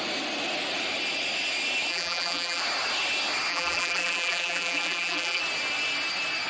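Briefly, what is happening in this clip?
Small homemade turbojet engine on a mobility scooter running at full power: a loud, steady jet rush with a high turbine whine.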